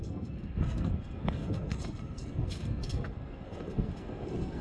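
Wind buffeting the microphone in a steady low rumble, broken by irregular sharp clicks and scuffs from footsteps on rough limestone and the metal cliff gaff knocking about as it is carried.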